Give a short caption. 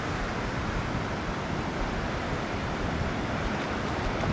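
Surf breaking and washing up a sandy beach: a steady, even rush of waves.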